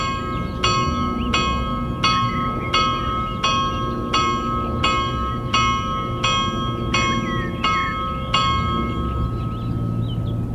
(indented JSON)
{
  "title": "Les Platières, Conjux, France - Clocher chapelle",
  "date": "2020-05-30 12:04:00",
  "description": "La sonnerie du clocher de la chapelle de Conjux après les 12 coups de midi. Au cours du tour du lac en vélo.",
  "latitude": "45.79",
  "longitude": "5.82",
  "altitude": "269",
  "timezone": "Europe/Paris"
}